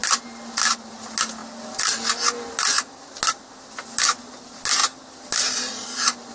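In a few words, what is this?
magnet balls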